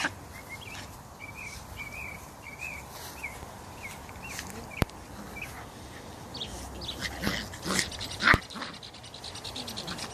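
Puppies whining, squeaking and yipping as they play-fight, with a burst of louder yelps a little over halfway through. Two sharp clicks stand out above them.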